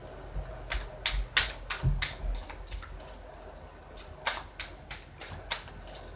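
A thin-cardstock tarot deck being hand-shuffled: a quick run of cards flicking and slapping against each other about a second in, then a few more flicks near the end.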